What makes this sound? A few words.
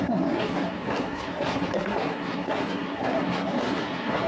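footsteps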